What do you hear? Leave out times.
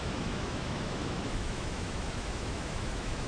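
Steady pink-noise test signal.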